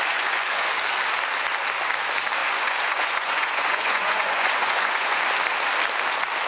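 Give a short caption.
Audience applauding.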